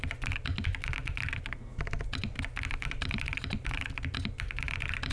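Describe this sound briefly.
Fast continuous typing on a KBDfans Tofu65 2.0 mechanical keyboard in top-mount configuration with a polycarbonate plate, lubed and filmed WuqueStudio WS Morandi linear switches and PBT keycaps, and no case foam.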